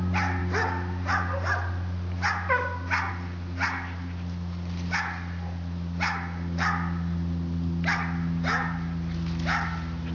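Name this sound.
dog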